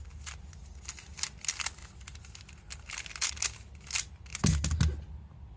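Scattered light clicks and taps of hands handling a plastic speed cube and a speed-cube timer on a mat, with one loud thump about four and a half seconds in.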